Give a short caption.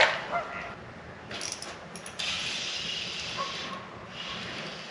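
Water splashing and sloshing beside a wooden dock.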